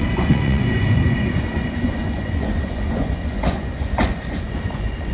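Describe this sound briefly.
FS ETR 521 'Rock' double-deck electric multiple unit running past close by. Its wheels and running gear rumble and click over the rails, with thin high wheel squeals now and then.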